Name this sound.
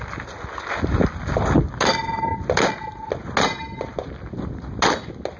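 shotgun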